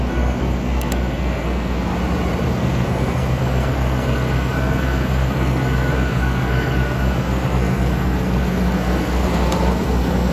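Claas Arion tractor engine running steadily under load, driving a Tomahawk bale processor through its PTO shaft as the machine chops and blows straw. The sound is a constant low throb with a rushing noise over it.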